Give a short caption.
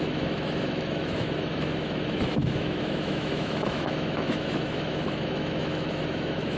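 Skid steer engine running steadily.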